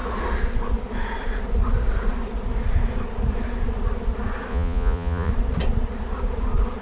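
A swarm of honey bees buzzing: a steady hum of many bees in flight.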